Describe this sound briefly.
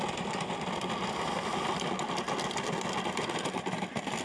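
Kids' ride-on toy truck converted to radio control, its 2150kv brushless motor and gearing driving the wheels over rough asphalt: a steady rolling rumble and drive whine.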